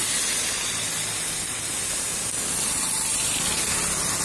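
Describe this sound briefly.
Heavy rain falling steadily on a wet street, with motor vehicles passing on the wet road several times.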